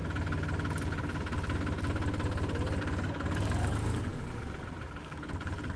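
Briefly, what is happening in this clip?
Engine of a 50 HP, 2700 cc Massey Ferguson Dynasmart 4x4 tractor running steadily under way while the forward-reverse shuttle is worked.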